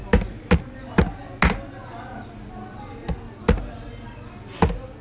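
Computer keyboard keys pressed one at a time as a word is typed slowly: about eight sharp, unevenly spaced keystrokes, with a pause of more than a second in the middle.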